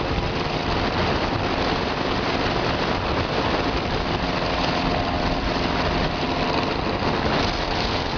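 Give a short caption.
Ultralight trike's engine and propeller running.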